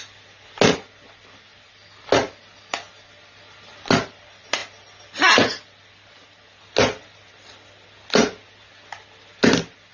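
Sharp knocks about every second and a half, with fainter clicks between, as a green-winged macaw handles a corded computer mouse with its beak and feet, knocking it against the laptop and desk.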